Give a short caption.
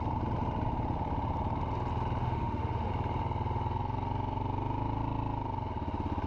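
Enduro motorcycle engine running while riding a dirt trail, its revs rising and falling again and again as the throttle is opened and closed.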